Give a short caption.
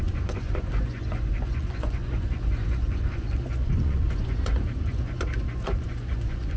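A German shepherd dog panting steadily, over a low steady hum, with a few faint clicks.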